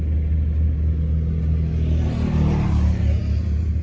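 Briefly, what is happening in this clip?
A motor vehicle passing by.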